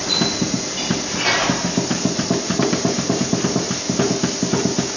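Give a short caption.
Hands raking and rubbing crumbly, moistened buckwheat flour around a large lacquered kneading bowl: a dense, irregular patter of soft taps and rustles. This is the water-mixing (mizumawashi) stage of hand-made soba, spreading the first water through the flour.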